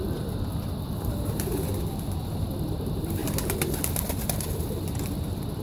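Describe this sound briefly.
Domestic pigeons cooing softly over a steady low rumble.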